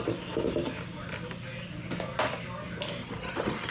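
A cardboard subscription box being opened by hand: quiet handling with two sharp clicks, one about two and a half seconds in and another about half a second later.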